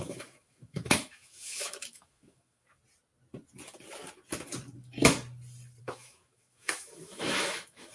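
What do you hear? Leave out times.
Cardboard shipping box being handled and opened: scattered knocks, scrapes and rustles.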